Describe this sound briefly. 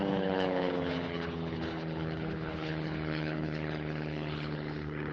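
Propeller and piston engine of a DR-107 One Design aerobatic monoplane flying overhead, one steady note whose pitch falls and rises as the aircraft changes speed and power through its manoeuvres.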